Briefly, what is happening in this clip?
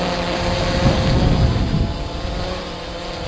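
DJI Phantom 3 Standard quadcopter's four motors and propellers whining as it hovers and manoeuvres close by.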